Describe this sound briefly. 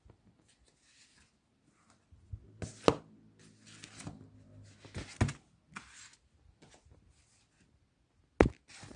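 Books and printed catalogues being handled and leafed through by hand: soft paper rustling.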